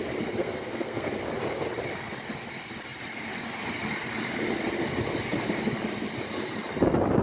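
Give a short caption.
Freight train of bogie tank wagons rolling past at speed, a steady rumble and clatter of wheels on rails.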